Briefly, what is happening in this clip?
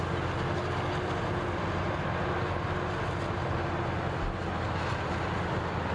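Claas Jaguar self-propelled forage harvester running under load, chopping maize and blowing it into a trailer, together with the engine of the John Deere tractor pulling the trailer alongside: a steady, dense mechanical drone with an engine hum that shifts slightly in pitch.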